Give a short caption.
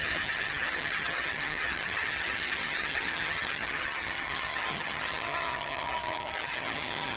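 Band sawmill running, its blade cutting lengthwise through a thick block of dry, hard wood: a steady machine noise.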